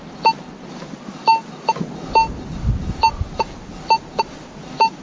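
AKA Signum MFD metal detector giving about ten short, high target beeps, some in quick pairs, as the coil sweeps back and forth over a buried target with the gain set at 7.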